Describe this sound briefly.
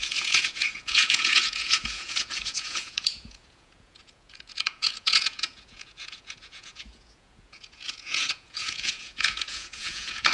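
Packing tape and cardboard being ripped and scraped off a cardboard shipping box in a long run of rasping tears.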